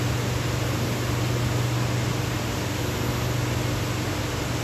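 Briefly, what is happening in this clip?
Steady hum and hiss inside a stationary SMRT C751B train carriage, from its air-conditioning and onboard equipment running while the doors stand open.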